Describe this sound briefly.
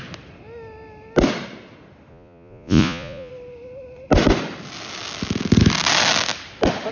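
Aerial fireworks shells going off in quick succession.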